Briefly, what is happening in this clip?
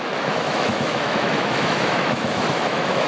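Many machine guns firing at once from a firing line, a dense, unbroken barrage of automatic fire with shots overlapping continuously and no pauses.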